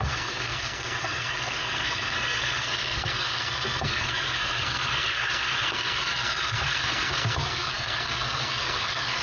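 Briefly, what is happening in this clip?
Blue marlin steaks sizzling steadily in teriyaki sauce in a frying pan, with a dozen or so short knocks of a wooden spatula against the pan as the fish is turned and moved.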